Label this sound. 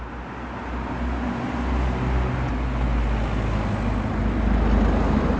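traffic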